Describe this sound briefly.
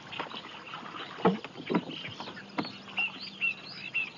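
Birds chirping and calling in a reed marsh.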